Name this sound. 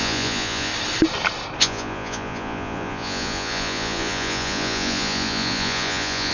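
butane canister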